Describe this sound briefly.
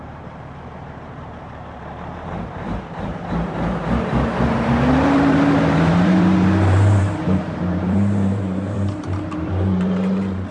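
International 9900 dump truck passing close by with its diesel engine running.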